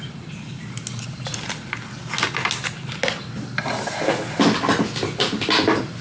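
Rustling and crinkling of product packaging with small clicks and knocks as items are handled, starting about two seconds in and busiest in the second half.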